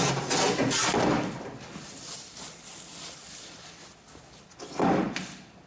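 Heavy cast-iron lathe tailstock being turned and shifted on a metal workbench: scraping and clunking for about a second and a half, then a single sharp clunk about five seconds in.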